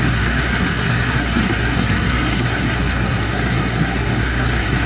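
Engine idling steadily with an even low hum, holding level throughout.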